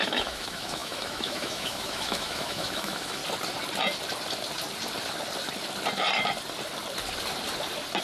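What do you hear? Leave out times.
A metal pot of greens boiling over a wood fire, with a steady bubbling hiss. Utensils knock and clink against the pot now and then, one clink ringing briefly.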